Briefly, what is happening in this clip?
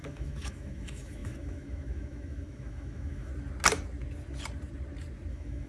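Handwritten message cards being handled and flipped: four sharp card snaps spread across the stretch, with fainter ticks and soft sliding rustles between them, over a steady low hum.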